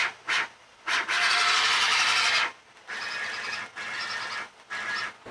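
Stepper motors of a FoxAlien CL-4x4 CNC router jogging the gantry and spindle carriage in a series of separate moves. Each move is a steady whine that starts and stops abruptly. There are short moves at first, the longest lasts about a second and a half, and the later moves are quieter.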